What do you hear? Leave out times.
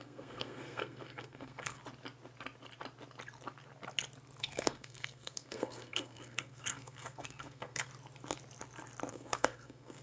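Close-miked eating.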